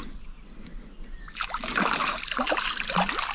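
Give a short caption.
A hooked tench thrashing at the water's surface among reeds and being scooped into a landing net.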